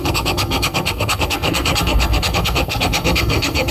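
A coin scratching the coating off a lottery scratch card in rapid, even back-and-forth strokes, several a second.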